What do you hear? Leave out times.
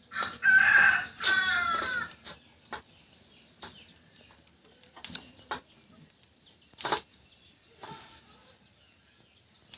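Chickens calling.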